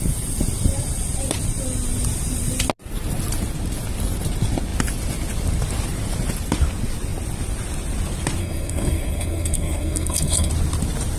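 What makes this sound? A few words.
knocks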